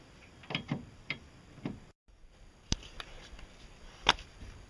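A series of sharp clicks and knocks as metal and plastic parts of a pedal crank and gear assembly are handled and fitted, the loudest about four seconds in.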